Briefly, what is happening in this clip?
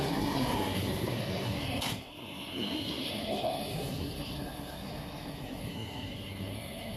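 JR West 207 series electric train pulling out, its wheels rumbling on the rails.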